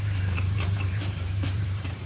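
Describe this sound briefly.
Close-miked chewing of a mouthful of rice and fish sambal eaten by hand: irregular wet mouth clicks and smacks, over a low steady hum.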